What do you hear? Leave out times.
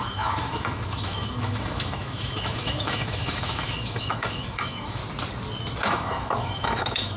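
Scattered sharp metallic clicks and clinks as a Yamaha Zuma 125's rear drum brake shoes and return springs are worked off the backing plate.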